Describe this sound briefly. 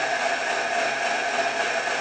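Thermomix kitchen machine blending frozen berries, nuts, honey and water into a thick ice-cream-like mix: a steady motor whine with the churn of the blades.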